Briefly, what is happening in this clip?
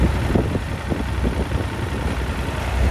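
Farm tractor engine running steadily as its front loader works, with a few sharp knocks.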